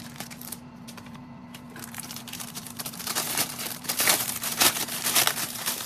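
Clear plastic wrapping crinkling as hands handle it and pull it open. A few light clicks come first, then the crinkling starts about one and a half seconds in and grows louder toward the end, over a steady low hum.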